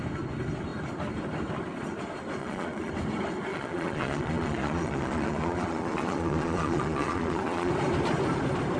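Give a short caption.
Aveling & Porter steam road roller approaching and passing close by, its steam engine running and its steel rolls rumbling on the tarmac, growing steadily louder.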